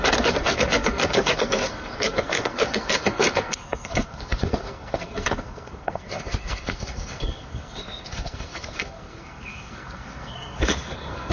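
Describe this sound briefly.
Socket ratchet with a long extension clicking as bolts around the headlight are turned, in two spells of rapid metallic clicks, with scattered single clicks and knocks between them.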